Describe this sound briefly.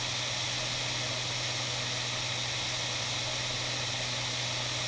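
Beriev Be-103 amphibian's twin piston engines and pusher propellers running at steady cruise, a constant low drone under heavy wind rush on a microphone mounted outside the aircraft.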